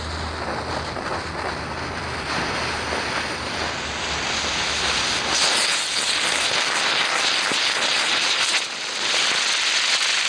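Friendship Pagoda ground firework hissing as it sprays sparks. It gets louder and harsher about five and a half seconds in as the spark fountain flares up.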